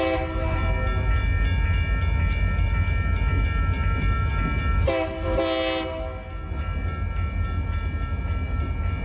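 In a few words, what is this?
train horn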